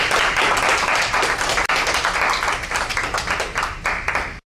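Small audience clapping, many quick overlapping hand claps, which cut off abruptly about four and a half seconds in.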